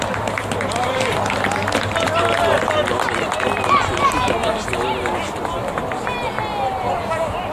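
Rugby players calling and shouting to one another on the pitch, several distant voices overlapping, with a run of quick sharp clicks through the first half.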